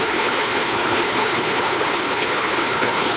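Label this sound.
rifle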